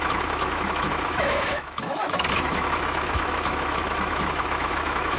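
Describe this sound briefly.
Miniature model tractor running steadily with a mechanical engine-like sound and a faint regular ticking.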